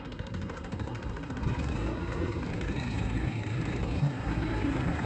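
Massey Ferguson 241 DI tractor's diesel engine running, growing louder and heavier about one and a half seconds in.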